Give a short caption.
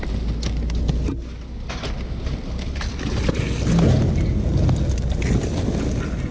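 Wind rumbling on a body-worn microphone, over repeated crackling and scraping of dry palm husk as a climber moves up the trunk on a rope flip line.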